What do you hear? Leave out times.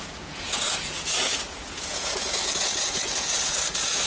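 Pen scratching over paper laid on a Styrofoam sheet, tracing a drawing line by line to press it into the foam, in short irregular strokes.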